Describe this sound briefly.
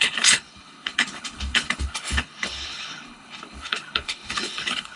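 Tempered steel knife blanks clicking, clinking and scraping against a steel bench vise while slight warps are bent out of them.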